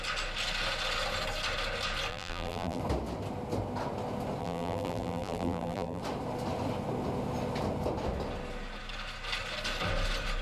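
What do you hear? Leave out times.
SSI Pri-Max PR780 industrial shredder (primary reducer) tearing up a broken riding lawn mower: continuous grinding and crunching of metal and plastic between its rotor cutters, with many sharp cracks and clanks.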